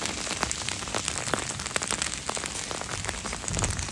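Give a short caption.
Steady rain falling, an even hiss of rain with many single drops ticking through it.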